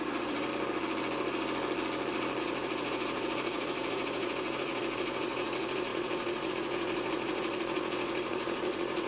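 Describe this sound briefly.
Home electric candyfloss machine running, its motor spinning the heated sugar head with a steady hum while it throws out floss.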